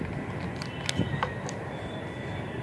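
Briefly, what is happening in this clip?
Wind buffeting the phone's microphone outdoors.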